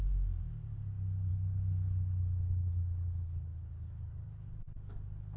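Mitsubishi Lancer four-cylinder engine with a new aftermarket exhaust, idling just after start-up. It is loud at first, settles within about a second, and then runs on with a low, pulsing exhaust note.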